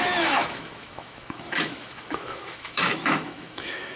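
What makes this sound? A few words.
power drill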